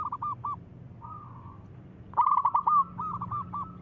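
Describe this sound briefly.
Zebra dove (perkutut) cooing repeatedly, each phrase a quick run of short staccato coos. Some phrases are much louder than others, over a steady low hum.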